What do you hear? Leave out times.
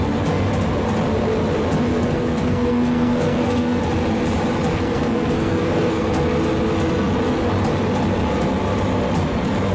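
Loud live noise-rock drone: a heavily distorted band sound of long held notes, with a dense wash of noise and no clear beat.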